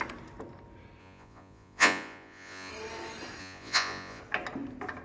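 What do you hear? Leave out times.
Steel vise of an Ellis 3000 band saw being worked by hand: metal knocks and clicks.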